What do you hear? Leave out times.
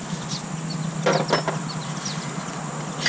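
Scattered sharp metal clicks and knocks, one at a time with pauses between, from hands and tools working on the front brake caliper and hub of a car.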